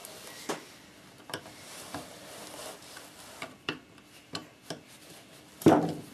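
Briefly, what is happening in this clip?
A cloth rag wiping over the housing of an old Makita belt sander.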